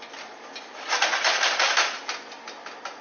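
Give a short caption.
Spatula stirring and scraping egg-coated buckwheat groats around a skillet as they toast.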